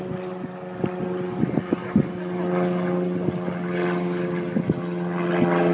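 A steady engine drone holding one pitch, with a few sharp clicks and knocks over it, the loudest about four and a half seconds in.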